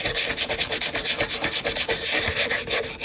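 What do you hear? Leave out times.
Toothbrush bristles scrubbing a wet, cleaner-soaked amplifier eyelet board in quick back-and-forth strokes: a rapid, even, hissing scrub.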